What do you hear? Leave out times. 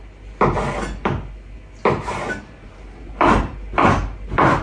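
Kitchen knife dicing pickled cucumber on a wooden cutting board. A few scattered cuts come first.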